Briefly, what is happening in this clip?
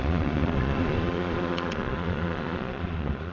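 Bobcat S595 skid-steer loader's diesel engine running steadily.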